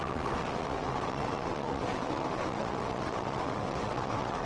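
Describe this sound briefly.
Steady rumbling ambience of an underground metro station, with no train at the platform.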